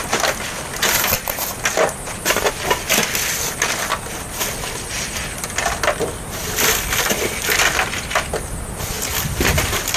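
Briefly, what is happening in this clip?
Shovels scraping and digging into sand and gravel, with irregular knocks and clatters of stones and tools, as workers load wheelbarrows by hand.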